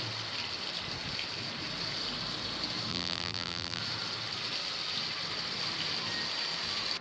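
Marinated paneer cubes shallow-frying in hot oil in a pan: a steady sizzle. Near the end it drops away suddenly to a much fainter hiss.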